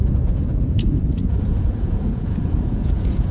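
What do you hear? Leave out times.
Low, uneven rumble of an Air Tractor AT-802 Fire Boss's PT6A turboprop engine heard from the ground as the floatplane comes in on approach to land.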